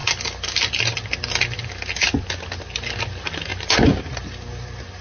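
Plastic bait packaging being handled and opened: a run of small crinkles and clicks, with a sharper click about four seconds in.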